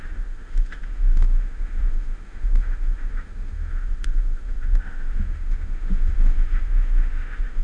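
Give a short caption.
Wind rumble and clatter of a mountain bike descending a rough dirt trail at speed, heard through a helmet-mounted GoPro: an uneven low rumble with scattered knocks and rattles from the bike and tyres over the bumps.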